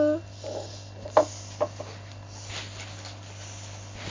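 A held sung note breaks off a moment in; then a few light clicks and taps as a hand-held wooden model ship is handled against an aquarium's glass, over a steady low hum.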